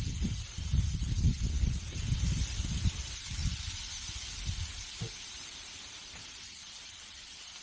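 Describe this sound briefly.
Chicken pieces sizzling on a Blackstone flat-top griddle, a steady hiss with gusty low rumble from wind on the microphone.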